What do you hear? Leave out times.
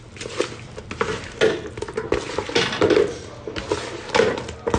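Hands mixing rohu fish pieces with an oily spice marinade in a bowl: wet squishing.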